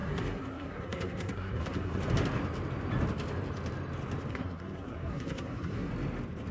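Inside a moving bus: the diesel engine's low drone and road noise, with occasional short rattles.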